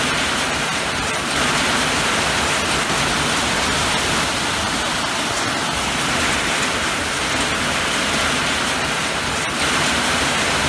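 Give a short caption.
Steady heavy rain.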